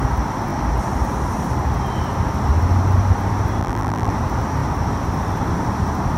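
Summer woodland ambience: a steady high insect drone, over a fluttering low rumble that swells briefly about two and a half seconds in.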